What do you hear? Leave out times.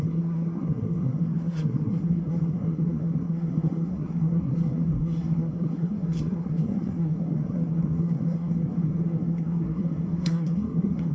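Steady low hum of room noise, with a few faint scattered clicks from small plastic and metal drone parts being handled.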